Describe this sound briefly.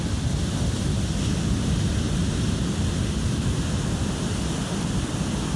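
Heavy ocean surf breaking and washing up a sand beach in a steady rumble, with wind buffeting the microphone.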